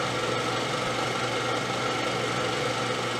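Film projector running: a steady mechanical whir.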